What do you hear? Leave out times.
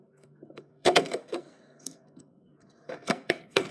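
Rapid clicking and knocking of kitchen things being handled on a wooden table: jars, a fork and a dish, in several short bursts.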